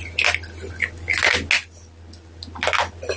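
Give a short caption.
Close-miked biting and chewing of a brittle white stick.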